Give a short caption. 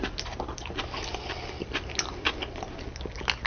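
Close-up chewing of a mouthful of sushi burrito (nori-wrapped rice, raw fish and vegetables), with many small irregular mouth clicks and smacks. A steady low hum runs underneath.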